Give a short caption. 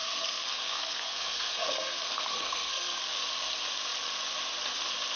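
Chopped onions and tomatoes sizzling steadily in hot oil, stirred with a spatula.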